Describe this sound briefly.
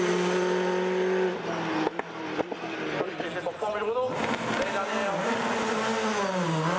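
Mercedes-engined Dallara Formula 3 single-seaters at full throttle up a hill climb. The engine note repeatedly rises in pitch through each gear and drops at each upshift.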